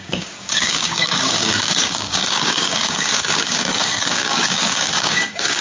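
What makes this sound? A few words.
coffee grinder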